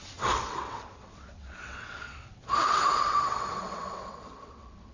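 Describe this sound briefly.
A man breathing out hard.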